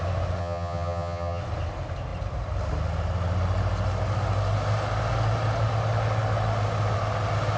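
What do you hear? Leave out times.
Heavy diesel engine of construction machinery working under varying load. It builds up and eases off several times.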